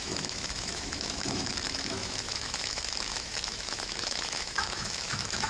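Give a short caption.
Outdoor ambience.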